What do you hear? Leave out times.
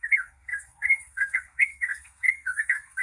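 Yellow-vented bulbul (trucukan) singing its ropel.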